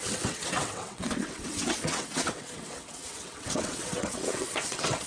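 Cardboard box being opened and handled: flaps and inner cardboard rustling and scraping, with a few sharp cracks and clicks of the cardboard.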